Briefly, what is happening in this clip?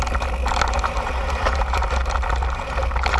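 Mountain bike rolling fast down a rocky dirt singletrack, heard from a camera mounted on the bike: a steady, loud, deep rumble with constant small clatters and knocks from the tyres and bike over rocks and roots.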